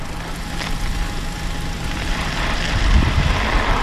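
Riding noise of a fat-tyre e-bike on an icy, snow-covered road: a steady low rumble of wind on the microphone and tyres on the ice, with a faint steady motor whine that fades out about three seconds in.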